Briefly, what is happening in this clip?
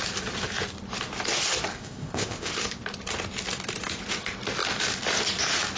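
Trading-card packaging being crinkled and torn open by hand.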